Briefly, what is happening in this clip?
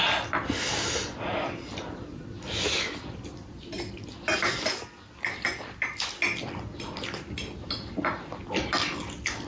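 Utensils clinking and scraping against plates and bowls during a meal, with eating noises between the clicks.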